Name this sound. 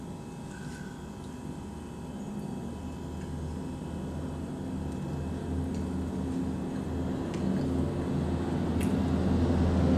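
vehicle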